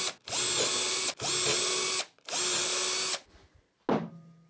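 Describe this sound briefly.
Cordless drill boring into OSB board with a wide bit.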